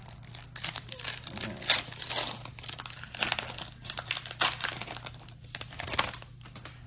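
Foil wrapper of a trading card pack crinkling and tearing as it is pulled open by hand, in dense irregular crackles that start about a second in and die down near the end.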